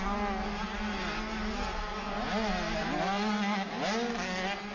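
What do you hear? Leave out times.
Several motocross motorcycles racing on a dirt track, their engines repeatedly revving up and easing off as they accelerate and brake through the course.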